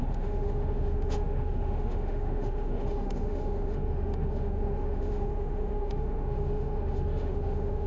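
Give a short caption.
Car engine and road noise heard from inside the cabin, a steady hum while the car rounds the junction.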